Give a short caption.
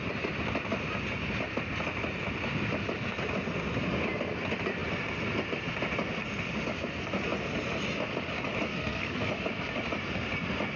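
Passenger express train's coaches rolling past at moderate speed, a steady rumble with the clickety-clack of wheels over rail joints.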